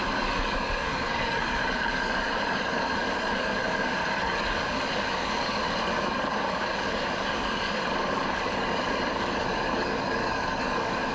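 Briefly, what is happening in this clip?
Eurocopter MH-65 Dolphin helicopter running steadily in a hover, heard up close: a high turbine whine with several steady tones over a constant rush of rotor wash.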